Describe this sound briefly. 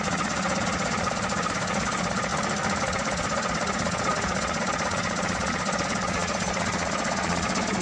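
Mitsubishi Canter 125's four-cylinder diesel engine running steadily at idle after its injection pump has been adjusted to cure hard starting.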